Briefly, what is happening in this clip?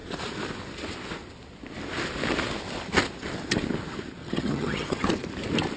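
Footsteps of a hiker walking a forest trail over dry conifer needles and twigs: an uneven run of soft crunches and scuffs.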